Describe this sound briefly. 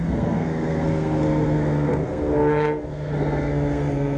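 A car engine running at a steady, held speed, its note shifting slightly a few times.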